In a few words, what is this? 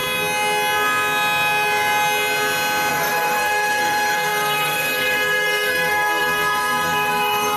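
car horn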